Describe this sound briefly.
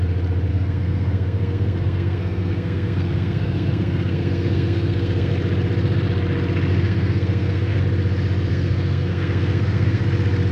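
KiwiRail DC-class diesel-electric locomotive approaching, its engine a steady low drone that slowly grows louder and fuller as it nears.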